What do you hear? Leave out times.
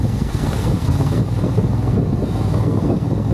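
Honda XL750 Transalp's parallel-twin engine running at a steady pace while riding, under a constant rush of wind and road noise.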